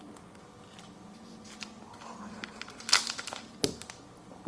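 Thin wrapper of a small wrapped sweet crinkling and tearing as it is unwrapped by hand, with a few short sharp crackles about three seconds in and again just before four seconds.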